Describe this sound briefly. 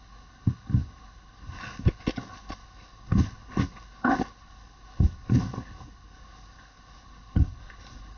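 Irregular light knocks and taps of things being handled on a tabletop.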